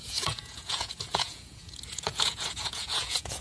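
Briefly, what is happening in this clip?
A knife cutting a whole grass carp (white amur) crosswise into steaks on a plastic cutting board: irregular crunching and scraping as the blade goes through scales and backbone, with sharp clicks.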